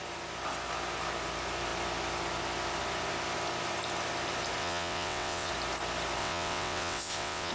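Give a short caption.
Used engine oil draining in a steady stream from under a car into a drain pan.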